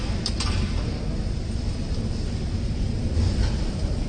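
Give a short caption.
Spectator ambience at a squash match.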